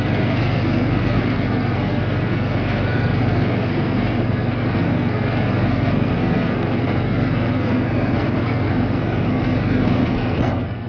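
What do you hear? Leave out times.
Gehl 400 forage harvester chopping standing corn, its cutterhead and feed running steadily together with the tractor engine pulling it under load.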